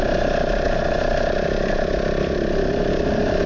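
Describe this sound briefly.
2024 Yamaha WR450F's 450 cc single-cylinder four-stroke engine running under way, its note rising and falling with the throttle.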